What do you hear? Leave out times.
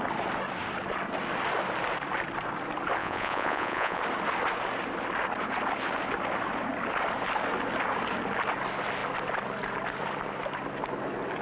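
Mackerel thrashing in a seine net hauled alongside a fishing boat: a dense, steady splashing and churning of water, with a low steady hum underneath.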